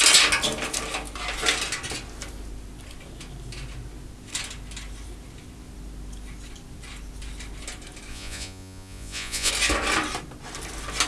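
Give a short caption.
Small hard parts clicking and rattling against a steel computer case as an RGB fan hub and its cables are handled and fitted to the back panel. The clicks come in three clusters.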